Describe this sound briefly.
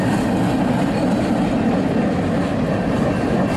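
Freight train of loaded flatcars rolling past close by, with the steady clickety-clack of wheels over the rail joints.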